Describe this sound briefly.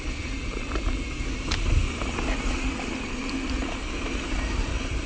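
Mountain bike rolling along a dirt singletrack trail, with wind rumbling on a mounted action camera's microphone and the occasional rattle or knock of the bike over bumps.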